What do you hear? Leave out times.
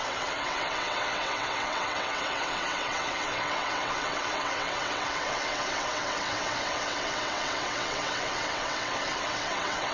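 Handheld electric heat gun blowing hot air to dry a wet watercolour painting: a steady rushing blow with a low hum underneath.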